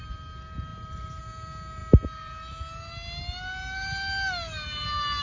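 Radio-controlled model Su-30 jet's motor whining in flight, one steady high note with overtones that creeps up in pitch and then falls away about four and a half seconds in. A single sharp knock about two seconds in, with a low rumble underneath.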